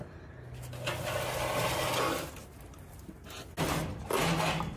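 Wooden nesting box scraping and sliding against a wire rabbit cage as it is pulled out, with a sharp knock a little over four seconds in.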